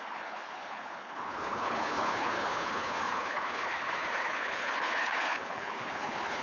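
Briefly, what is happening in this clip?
Road traffic noise: cars passing on a nearby street, a steady rush of tyres and engines.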